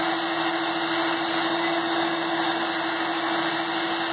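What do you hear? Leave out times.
Proxxon rotary tool running steadily as the spindle of a homemade CNC machine, its 1.05 mm PCB drill bit drilling holes in a copper-clad circuit board, with a constant motor whine.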